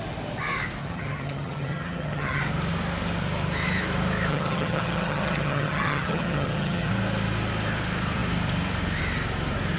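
Crows cawing outdoors, several short separate caws a second or more apart, over a low steady hum that grows louder about two seconds in.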